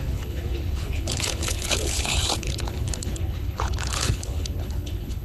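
Chocolate-bar wrappers crinkling as a hand takes bars from a shelf box: a longer burst of rustling about a second in and a shorter one near four seconds, over a steady low hum.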